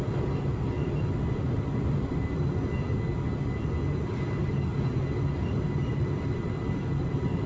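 Steady interior running noise of a Linimo 100-series low-speed maglev train: a low, even rumble with a faint steady whine above it.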